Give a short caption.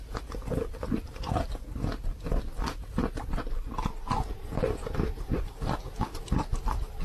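Close-miked biting and chewing of a wet block of sawn Belgorod chalk.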